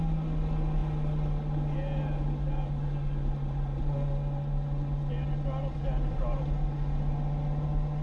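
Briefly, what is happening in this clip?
Acura RSX Type-S's K20 four-cylinder engine pulling hard at high revs under steady throttle, heard from inside the cabin. Its pitch climbs slowly and evenly as the car gains speed.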